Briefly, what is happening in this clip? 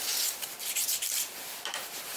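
Sandpaper being rubbed by hand over a small piece of ash for its final sanding.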